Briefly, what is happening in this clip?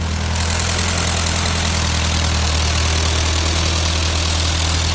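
Small vehicle engines running in turn as different machines pass one at a time.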